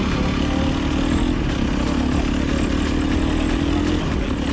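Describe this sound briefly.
450cc four-stroke single-cylinder dirt bike engine running under load off-road.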